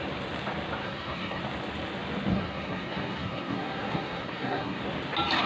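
Stir-fry of green beans, tempe and squid sizzling steadily in a metal wok over the heat. A short, louder sound near the end.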